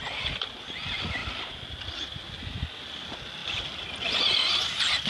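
Traxxas Slash RC short-course truck running on asphalt: a steady high electric-motor whine with tyre noise and a few sharp clicks. It gets louder about three and a half seconds in as the truck comes close.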